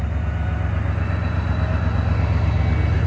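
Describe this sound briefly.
Diesel freight locomotive's engine running with a deep, steady throb, growing gradually louder.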